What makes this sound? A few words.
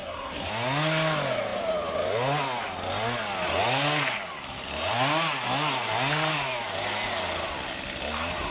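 chainsaw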